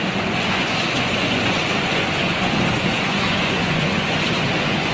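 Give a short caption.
Steady rushing noise of the sea, with a faint low hum underneath.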